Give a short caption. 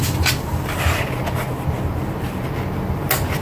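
Washi tape and paper being handled on a journal page: light rustling with a few short, sharp clicks.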